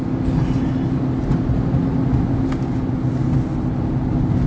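Car engine and tyre noise heard from inside the cabin while driving at town speed: a steady drone with a held hum and a low rumble.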